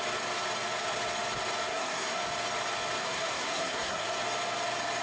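Metal lathe running steadily, with a constant whine, while a vertical shear cutter takes a light finishing cut on a spinning bar of 1144 Stressproof steel.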